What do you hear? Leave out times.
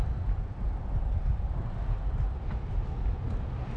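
Heavy low rumble of wind on the microphone and road noise while riding a bicycle.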